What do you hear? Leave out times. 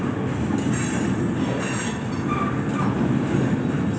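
Loaded freight cars of a steel train rolling past with a steady rumble of wheels on rail. High-pitched wheel squeal comes and goes as the wheels grind through the curve of the wye.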